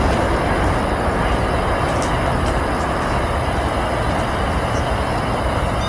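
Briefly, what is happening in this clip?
Steady rumble of jet aircraft noise that slowly eases off.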